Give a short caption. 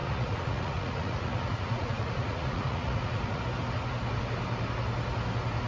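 Steady jet airliner-style flight deck noise at cruise altitude: an even rush of airflow and engine noise with a constant low hum, unchanging throughout.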